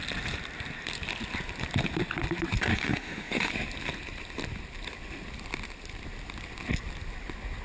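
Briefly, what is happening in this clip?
Surf burbling into a tide pool, heard from under the water surface: a steady low bubbling churn.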